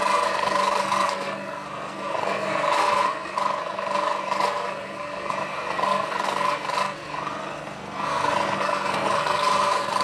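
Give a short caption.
Electric scroll saw running, its reciprocating blade cutting through MDF board: a steady tone with a fast, even chatter, getting louder and quieter as the board is fed through the cut.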